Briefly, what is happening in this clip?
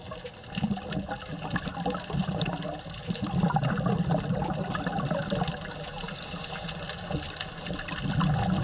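Underwater sound through a diver's camera: a low, surging gurgle of water and exhaled scuba bubbles, with faint scattered clicks and crackles.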